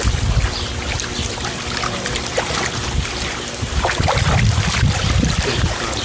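Pool water sloshing and splashing around a foam float mat as a dog shifts her weight on it and kicks with her hind legs in the water, in irregular small splashes and knocks.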